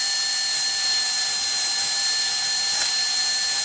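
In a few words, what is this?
power tools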